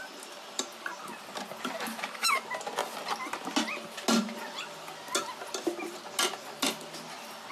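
Sandals and slippers being set down on the wooden shelves of a shoe rack: a string of sharp knocks and clatters, the loudest about halfway through and twice more near the end, with faint chirping behind them.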